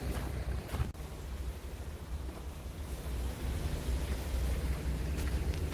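Strong wind buffeting the microphone in gusts, with surf washing over a rocky shore behind it and a few faint crunching footsteps on stones.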